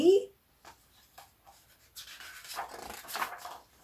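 A picture book's paper page being turned: a few faint clicks, then a soft rustle of paper lasting about a second and a half, starting about two seconds in.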